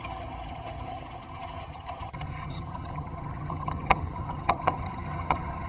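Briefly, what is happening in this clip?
Recumbent trike rolling along a paved path.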